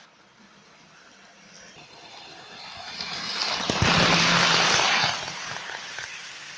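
Toy electric train running past close by, its motor and wheels on the track rising to a loud rush with a low hum for about a second, then falling away.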